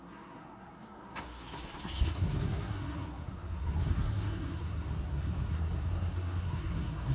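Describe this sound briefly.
1991 Porsche 964's air-cooled flat-six cold-starting.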